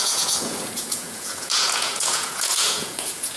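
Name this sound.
marker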